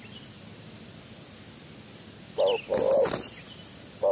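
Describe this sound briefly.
Spotted dove cooing.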